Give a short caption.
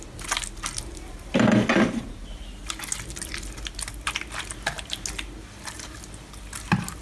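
Hands smearing a wet chermoula marinade over whole fish: soft squelching and small sticky taps.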